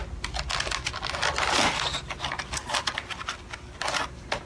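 Plastic Oreo cookie packaging crinkling and crackling as it is handled and a cookie is pulled out: a dense run of sharp crackles that thins to a few scattered clicks after a couple of seconds.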